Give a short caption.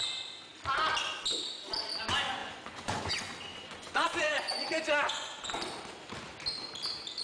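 Basketball bouncing and being dribbled on a wooden gym floor, a string of short sharp knocks that echo in a large hall, with players' voices calling out in between.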